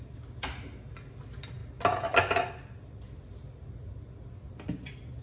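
Kitchen clatter: a few light knocks and a ringing clink of a hard kitchen item being handled or set down about one and a half seconds in, over a steady low hum.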